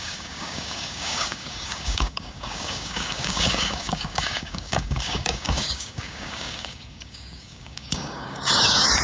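Footsteps with a few scattered knocks. Near the end comes a sharp crack, then a loud rushing burst about half a second long, fitting a bundle of firecrackers sprinkled with gunpowder catching fire.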